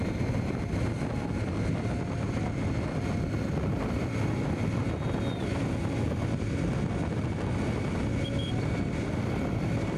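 Motorcycle cruising at steady highway speed: a constant rush of wind on the microphone mixed with the engine running.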